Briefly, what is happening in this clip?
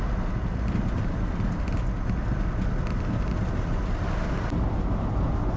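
Steady low rumble of a road vehicle on the move: engine, tyre and wind noise running without a break.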